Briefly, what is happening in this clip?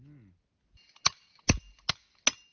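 Small hatchet chopping a split firewood stick into kindling.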